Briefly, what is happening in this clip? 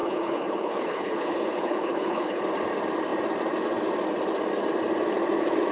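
Steady mechanical whir of radio-controlled model trucks' electric motors and hydraulic pumps.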